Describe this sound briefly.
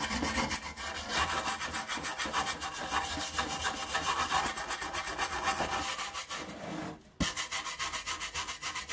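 Flat blade of a hand scraper scraping flaking paint and corrosion off the metal lid of a WWII German machine-gun ammunition box, in fast back-and-forth strokes: the stripping stage before putty and paint.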